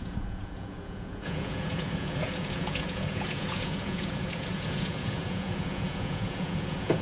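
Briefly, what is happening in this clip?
Kitchen tap running into a stainless steel sink as pickleweed is rinsed in a metal colander. There are a few clanks early on as the greens are tipped into the colander, and occasional knocks of the colander against the sink.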